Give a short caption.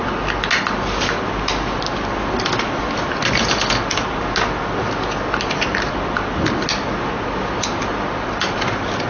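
Irregular light clicks and taps of plastic screw caps and foil induction-seal liners being handled, pressed together and set down on a tabletop, a few of them sharper than the rest, over a steady background hiss with a faint steady tone.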